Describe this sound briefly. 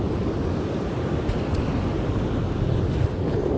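Ocean surf breaking and washing on the shore, mixed with strong wind buffeting the microphone.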